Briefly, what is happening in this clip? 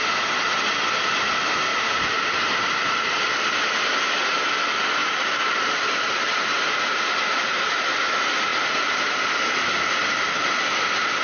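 Testarossa handheld hair dryer blowing hot air steadily to shrink heat-shrink tubing over soldered thermal fuses.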